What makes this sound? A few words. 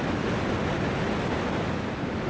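rushing noise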